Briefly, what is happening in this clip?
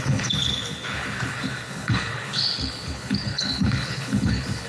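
Basketball being dribbled on a gym court: a run of irregular thuds, with short high squeaks of sneakers on the floor several times.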